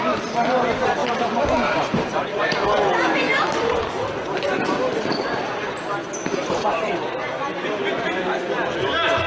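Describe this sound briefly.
Sound of an indoor futsal game in a sports hall: voices of players and spectators echoing in the hall, with the sharp knocks of the ball being kicked and bouncing on the floor.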